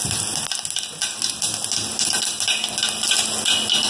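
Mustard and cumin seeds crackling and popping in hot groundnut oil as a tempering, scattered sharp pops over a faint sizzle, with one louder pop shortly after the start.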